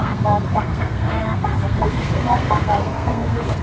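Conversational speech over a steady low rumble of street traffic.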